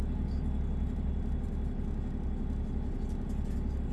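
Diesel passenger train running along the line, a steady low rumble of engine and wheels.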